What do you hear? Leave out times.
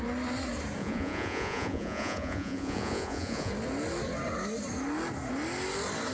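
Car engines revved hard over and over during burnouts and donuts.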